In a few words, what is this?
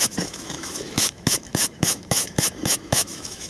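hand rubbing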